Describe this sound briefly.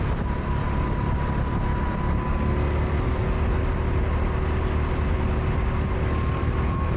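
CRG rental go-kart engine running on track, heard on board, its note slowly rising and falling as the kart speeds up and eases off.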